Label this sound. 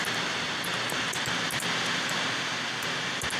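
keyboard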